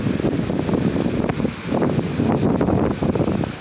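Strong, gusty storm wind buffeting the microphone: a loud low rumble that swells and dips, easing briefly near the end.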